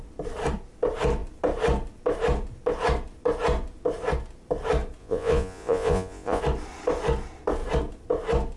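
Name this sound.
strop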